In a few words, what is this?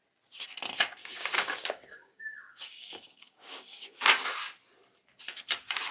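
book pages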